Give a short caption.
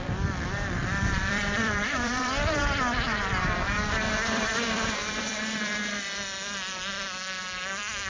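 Engines of several radio-controlled model racing boats whining at high pitch. The pitch rises and falls as the boats speed past and turn, and the engines overlap one another.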